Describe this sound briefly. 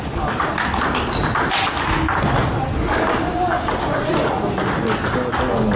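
Table tennis balls clicking off bats and tables at several tables in a sports hall, an irregular patter of light ticks, with voices talking among the players.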